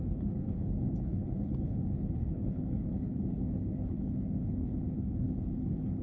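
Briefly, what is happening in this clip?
Cabin noise of a British Airways Airbus A320 landing, heard by the wing: steady engine and air noise with a faint hum.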